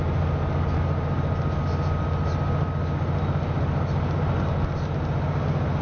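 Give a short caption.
Scania N94UB double-decker bus's diesel engine running steadily under way, with road noise, heard from the upper deck.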